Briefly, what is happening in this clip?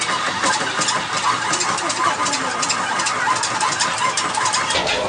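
A compact flat treadmill running under a person walking on it: a steady motor and belt noise with quick, regular footfalls on the belt.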